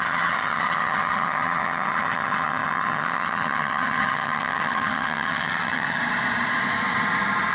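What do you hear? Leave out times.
HO scale model diesel locomotives and a string of boxcars running on the track, a steady mechanical running sound.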